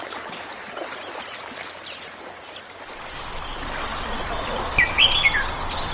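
Outdoor birdsong: many short, high chirps, with a different bird calling a few notes about five seconds in. A low rushing noise comes up from about three seconds in.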